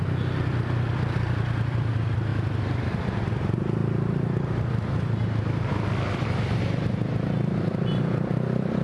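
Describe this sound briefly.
Honda Vario 150 scooter's single-cylinder engine running through an F2Racing CL.LONG aftermarket exhaust at a steady low cruise in slow traffic, a constant drone over road and wind noise.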